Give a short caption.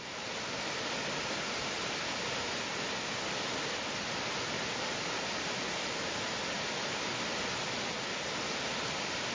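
Wide cascading waterfall rushing over rock.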